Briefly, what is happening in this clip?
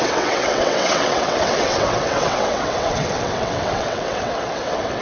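Town street ambience.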